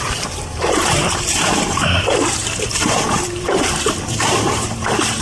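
Shallow muddy water splashing and sloshing as it is scooped with a woven basket and net, in irregular strokes about one or two a second.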